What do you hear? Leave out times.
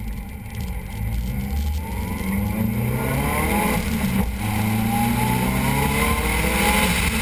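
Car engine on a track run, heard from outside the driver's window.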